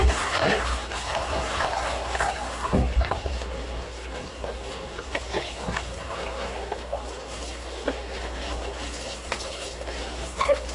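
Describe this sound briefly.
Rubber-gloved hands washing a glass pot lid in a sink of soapy water: water dripping and sloshing with gloved rubbing on the glass and a few sharp clicks.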